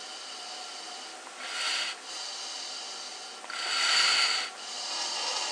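A person's breaths heard from a distance: drawing on a cigar and blowing the smoke into a vacuum hose to smoke-test the engine intake for a leak. Three breathy puffs, the loudest about three and a half seconds in.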